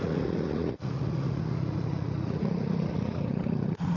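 Motorcycle engine running steadily at road speed under wind noise, as heard from a camera mounted on the bike. The sound drops out for an instant about a second in, then carries on.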